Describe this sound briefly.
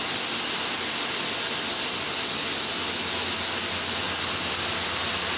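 Large water-cooled diamond disc saw of a block-cutting machine cutting through a granite block: a steady, loud grinding noise with a high steady whine over the hum of its electric drive motor.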